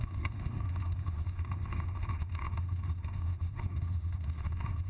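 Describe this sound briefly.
Steady low rumble of wind buffeting the microphone of a camera moving quickly along a gravel path, with a few sharp clicks.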